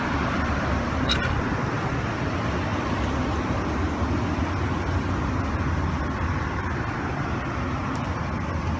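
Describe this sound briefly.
Road traffic noise.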